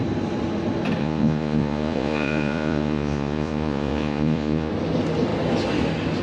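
Edinburgh tram (CAF Urbos 3 light rail vehicle) running along street track, heard from inside: a steady rolling rumble and motor hum, with a short high tone about two and a half seconds in.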